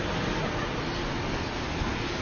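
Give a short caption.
City street traffic on wet roads.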